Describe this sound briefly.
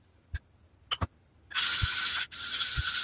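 Fine-grit Apex-format sharpening stone being lapped flat on a granite plate in a slurry of 50-micron boron carbide powder: four stretches of gritty scraping.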